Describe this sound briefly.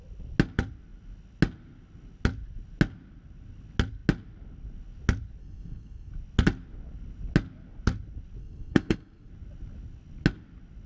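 Fireworks display.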